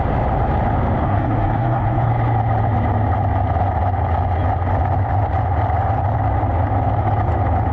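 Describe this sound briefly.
410 sprint car's V8 engine heard from on board at racing speed, its pitch rising and falling lap after lap.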